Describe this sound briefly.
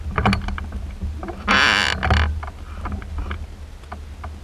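Wind gusting over the microphone in irregular surges, with scattered rustles and small knocks; no engine running.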